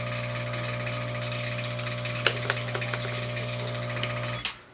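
Steady electrical hum with a fan-like hiss from microsoldering bench equipment, with a few light ticks about two and a half seconds in; it cuts off abruptly near the end.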